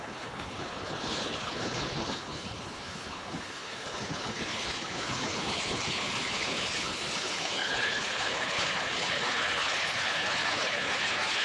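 Jet airliner's engines: a loud rushing roar with a whine that rises in pitch about five and a half seconds in and then holds steady, as the engines spool up.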